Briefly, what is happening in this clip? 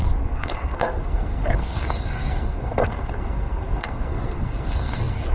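Wind buffeting the microphone in a steady low rumble, with about six sharp clicks scattered through it and a faint lapping of water.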